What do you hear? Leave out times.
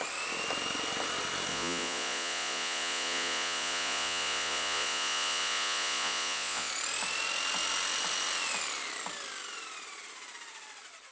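An electric power tool's motor spins up with a rising whine and runs steadily.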